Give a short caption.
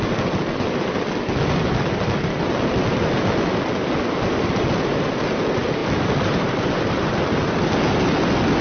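Mascletà firecrackers exploding in an unbroken, very loud barrage, the bangs so dense they run together into one continuous din.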